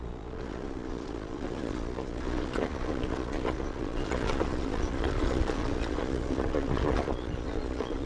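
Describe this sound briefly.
Bicycle riding noise.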